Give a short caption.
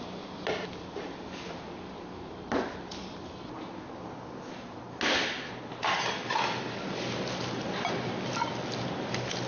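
Scattered sharp knocks and clinks of kitchen work with utensils and containers, about a dozen spread out with pauses between.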